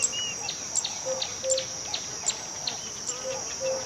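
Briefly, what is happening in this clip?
Grassland ambience of steady, high insect buzzing with many short bird chirps, changing abruptly a few times.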